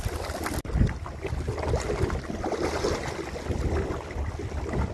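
Wind buffeting the microphone over the rumble and slap of choppy sea against a small boat's hull, with a dull thump about a second in.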